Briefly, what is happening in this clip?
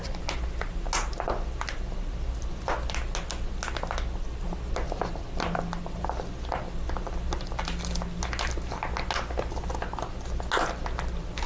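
Plastic spouted sauce pouch crinkling and crackling in irregular clicks as it is squeezed and wrung out by hand to empty thick spicy sauce from it.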